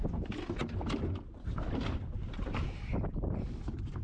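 Wind rumbling on the microphone on a small open boat, with scattered knocks and rustles as a measuring mat and a freshly caught snapper are handled on the deck.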